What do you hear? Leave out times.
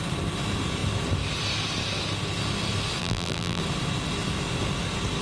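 Steady hum and hiss from an old analog soundtrack, with several constant whining tones over an even noise and no break.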